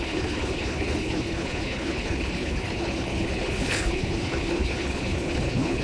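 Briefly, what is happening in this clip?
ET2M electric train heard from inside the door vestibule while running at speed.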